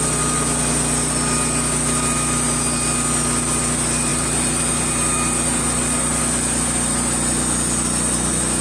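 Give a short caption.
Wood-Mizer LT15 bandsaw mill's engine idling.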